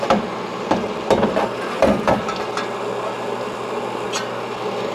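A series of light metal clunks and taps as a piston is handled and slid into a freshly honed two-stroke motorcycle cylinder resting on a steel tray, heard over a steady background hum. The knocks come close together in the first half and once more near the end.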